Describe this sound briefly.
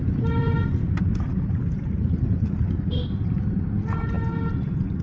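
Vehicle horns honking in three short blasts, over a steady low rumble.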